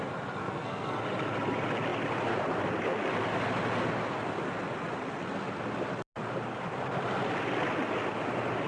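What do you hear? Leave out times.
ZIL-49061 amphibious 6x6's ZIL-130 V8 engine running with a steady drone under the rush and splash of water churned by its tyres and hull.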